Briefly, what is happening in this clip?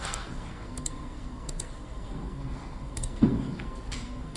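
Irregular clicks of a computer mouse and keyboard at a desk, many small clicks at uneven spacing.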